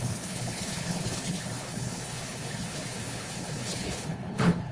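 Kitchen tap running while hands are washed under it; the water stops about four seconds in, followed by a short knock.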